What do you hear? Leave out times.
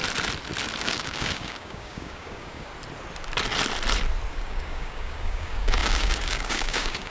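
Wood campfire crackling with scattered sharp pops.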